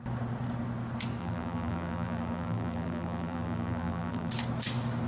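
Steady ventilation hum of an indoor shooting range, with a few short, sharp clicks of a pistol being handled at the bench: one about half a second in and two close together near the end.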